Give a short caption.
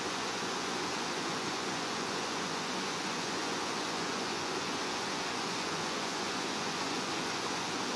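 Mountain stream cascading over rocks in small waterfalls: a steady, loud rush of water.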